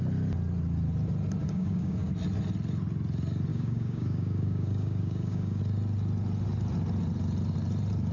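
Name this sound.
motorcycle engine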